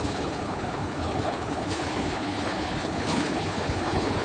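Steady rumbling hum of railway-workshop machinery, with a few faint clicks or knocks.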